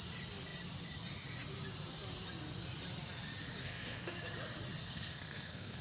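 Steady high-pitched insect chorus with a fast pulsing shimmer, over a low background rumble.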